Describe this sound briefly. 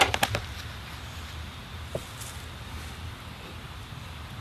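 A sharp click.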